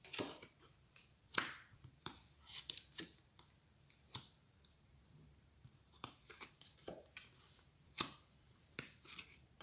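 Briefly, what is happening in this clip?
Cards of a board game being handled, flipped over and slid on a play mat: soft snaps and scrapes, about a dozen, spread irregularly.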